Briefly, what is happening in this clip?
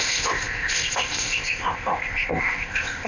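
Aseel chickens clucking on and off in short calls, a few of them sharper and louder.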